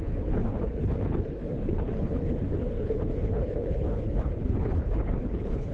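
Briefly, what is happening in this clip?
Steady wind buffeting the microphone of a camera riding along on a bicycle, a constant low rush with no breaks.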